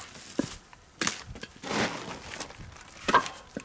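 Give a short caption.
Wood knocking and clattering.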